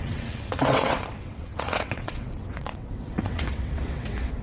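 Hand brush sweeping spent welding-rod stubs and slag off a steel grader blade, the pieces clattering into a plastic bucket. A loud rush of sweeping and falling metal lasts about a second near the start, followed by scattered clinks.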